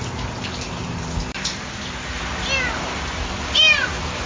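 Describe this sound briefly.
Tiny kitten mewing.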